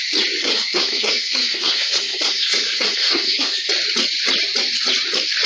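Footsteps on a dirt road: quick, regular scuffs about three a second from people walking, over a steady high hiss.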